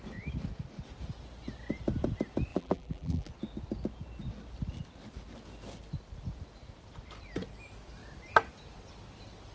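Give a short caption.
A quick run of low taps as freshly poured concrete in a plywood pier form is worked by hand.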